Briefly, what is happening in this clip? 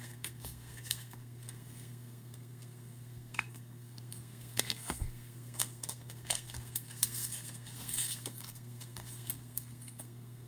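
Trading cards being handled and slid into rigid plastic top loaders.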